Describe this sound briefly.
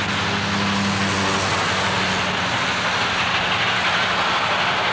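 Southern Pacific 4449, a GS-4 4-8-4 steam locomotive, running past at speed: a steady, loud rush of exhaust steam and wheel-on-rail noise.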